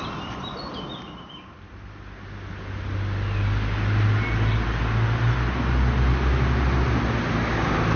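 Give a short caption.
A train crossing a high concrete viaduct.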